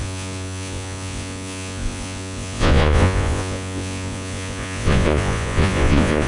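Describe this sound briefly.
Aerial fireworks shells bursting at a distance.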